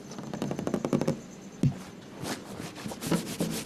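Metal lever door handle being worked: a quick run of fine rattling clicks, then one sharp latch click just before two seconds in. After that comes a hand rubbing and scratching a woven lace curtain in soft, repeated strokes.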